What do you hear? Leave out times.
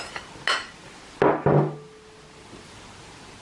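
A metal spoon clinking and scraping against a glass mixing bowl as eggs and olive oil are stirred into flour for pasta dough. The taps come in quick, irregular runs.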